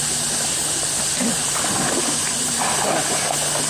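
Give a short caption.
Steady rush of fast-flowing, turbulent floodwater, with faint scattered voices of men around it.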